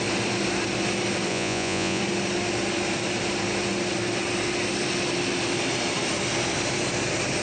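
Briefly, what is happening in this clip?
Aluminium rod continuous casting and rolling line running: a loud, steady mechanical drone with a constant hum and a hiss over it.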